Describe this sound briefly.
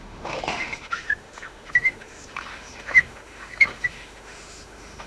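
Gray wolves squabbling over meat: a young female wolf snarls and gives several sharp yelps and squeals beneath an older male that is feeding. These are submissive protests as the dominant male keeps the food.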